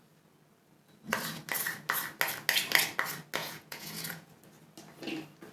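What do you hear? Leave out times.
Metal spoon scraping and clinking against a mixer-grinder jar and a plastic bowl while scooping and stirring a thick ground paste.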